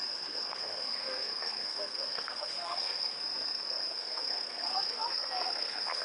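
Crickets trilling in a steady, unbroken high chorus of night insects, with the faint murmur of distant voices from a crowd underneath.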